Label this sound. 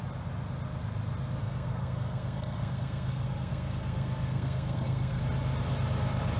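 diesel locomotive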